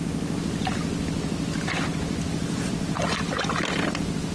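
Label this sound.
water splashing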